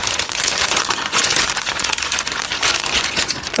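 Clear plastic packet crinkling as hands work inside it and pull things out, a dense run of sharp crackles throughout.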